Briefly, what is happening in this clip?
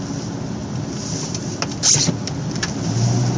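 Car driving slowly, its low engine and road rumble heard from inside the cabin, with a few light clicks.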